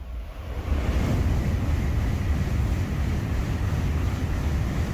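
Shinkansen bullet train rushing past at speed: a loud, steady roar of air and rail noise that builds within about a second.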